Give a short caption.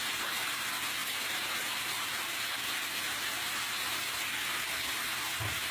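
Water running steadily from the tap into a bathtub, a constant hiss and splash.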